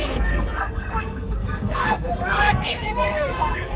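Many passengers' voices talking over one another in an airliner cabin, over a steady low hum and a faint steady tone.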